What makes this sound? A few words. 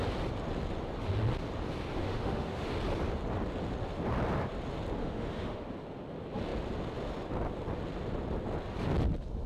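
wind noise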